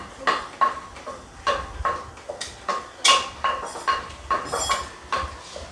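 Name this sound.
ticking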